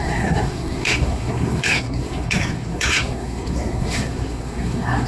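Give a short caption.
Metal spoon clinking and scraping against an aluminium wok as butter is spooned in.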